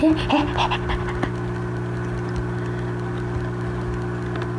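A couple of short vocal sounds, then a low, steady electrical hum with a faint click about one and a half seconds in.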